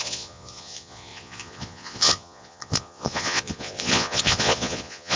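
Kitchen utensils and containers being handled: two sharp clacks about two and three seconds in, then a few seconds of rustling and scraping.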